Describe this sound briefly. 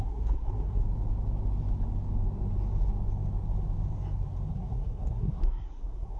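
A Chevrolet Camaro ZL1's supercharged LSA V8 pulling the car along at low speed, heard from inside the cabin.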